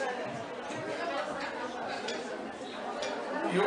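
Low chatter of an audience in a large hall, several voices talking softly at once. A man's voice on the microphone starts up again just before the end.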